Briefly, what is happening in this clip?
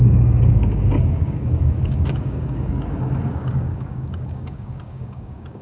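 2020 Subaru Crosstrek's 2.0-litre flat-four, fitted with a Nameless Executive axleback muffler and heard from inside the cabin.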